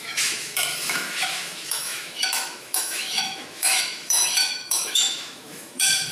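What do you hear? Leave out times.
A metal spoon scraping thick yogurt out of a bowl into a glass mixing bowl, clinking against the rims.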